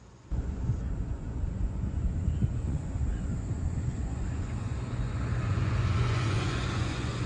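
Rural fire service tanker truck driving past close alongside on a dirt road: engine rumble and tyre noise. The sound starts suddenly about half a second in and swells as the truck draws level.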